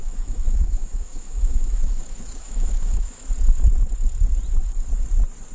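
Steady, high insect chirring, crickets or grasshoppers in the grass, over a low, uneven rumble.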